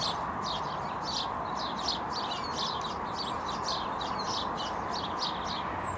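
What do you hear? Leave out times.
A moorhen chick peeping.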